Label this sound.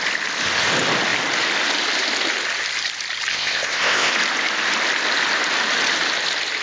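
waves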